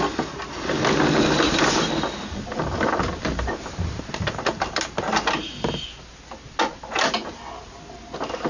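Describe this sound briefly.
Plastic toy rear-loader garbage truck being handled: clicks and rattling of its plastic bin lifter and parts, and rattling as it rolls across a hardwood floor, in several bursts.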